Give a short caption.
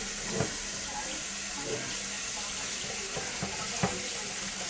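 Kitchen faucet running steadily into a sink.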